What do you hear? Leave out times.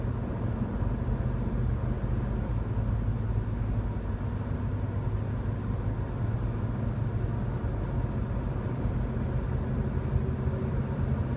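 Cabin sound of a classic Chevrolet Chevelle cruising at a steady highway speed. A steady low engine drone runs under tyre and wind noise.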